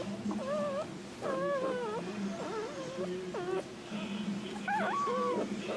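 Newborn puppies, six days old, making faint high-pitched squeaks and whimpers while nursing: a string of about seven short, wavering squeaks.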